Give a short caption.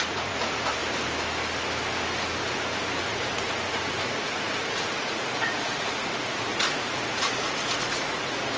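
Metal scraper and tongs clicking and scraping against a steel crêpe griddle as a crêpe is folded.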